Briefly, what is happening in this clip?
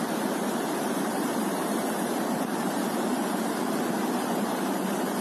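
A river in flood, its muddy water rushing and churning in a steady, unbroken wash of noise.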